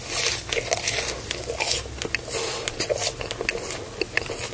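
Close-miked biting and chewing of a fried McDonald's Chicken McNugget: many small, irregular crunches of the crisp coating as it is chewed.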